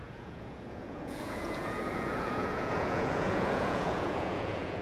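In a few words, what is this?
roller coaster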